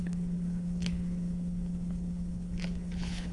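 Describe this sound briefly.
Steady low electrical hum with a few faint, scattered taps and rustles of patterned paper being pressed down and handled on a small paper box.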